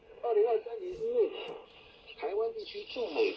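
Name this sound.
radio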